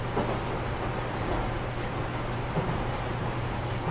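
Running sound inside a JR Kyushu 813 series 200-subseries electric multiple unit with a Toshiba GTO VVVF inverter, travelling at speed: a steady rumble of wheels on rail with a constant low hum underneath.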